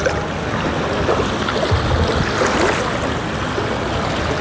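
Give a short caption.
Water lapping and splashing, with wind rumbling on the microphone.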